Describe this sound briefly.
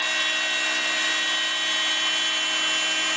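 Electric spindle of an 8' x 4' rack-and-pinion CNC milling machine routing curved slots through a sheet. It gives a steady whine of several held tones over a constant cutting hiss.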